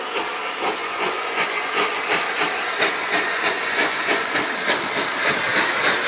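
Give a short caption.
Steam locomotive 34053, a rebuilt Bulleid Battle of Britain class three-cylinder pacific, starting away.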